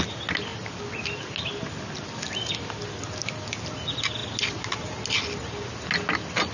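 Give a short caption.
Scattered light clicks and taps of snail shells and chopsticks knocking against bowls and a pan as cooked snails are handled, over near silence.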